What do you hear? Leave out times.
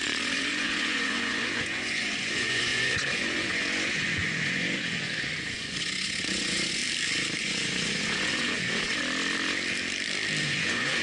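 Motocross bike engine heard onboard, revving up and falling off again and again as the rider accelerates, shifts and rolls off around the track, with steady wind noise over the camera.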